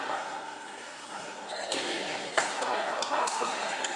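A badminton rally in a large, echoing hall: several sharp racket hits on the shuttlecock from about two seconds in, with brief shoe squeaks on the court floor, over a background of voices.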